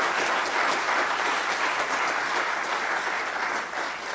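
Congregation applauding, an even patter of many hands clapping that slowly dies down toward the end.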